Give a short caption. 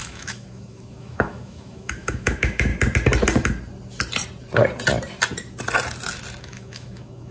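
Plastic tablespoon measure scooping and scraping sugar in a stainless steel bowl.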